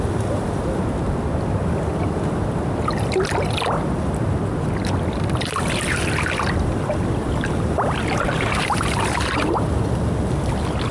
Foz do Sousa, Portugal Mapa Sonoro do rio Douro. Sousas estuary, Portugal. Douro River Sound Map
Foz do Sousa, Portugal